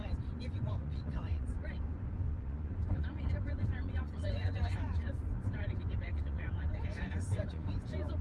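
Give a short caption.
Women's voices singing along inside a moving car, over a steady low rumble of road noise from the car.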